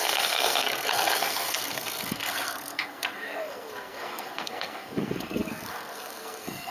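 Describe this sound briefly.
A small child's bicycle rolling and rattling over a plank walkway.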